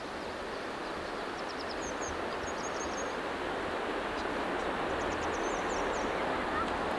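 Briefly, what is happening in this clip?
A steady rushing hiss of outdoor ambience, like wind or flowing water, slowly growing louder, with a few faint, short, high bird chirps over it.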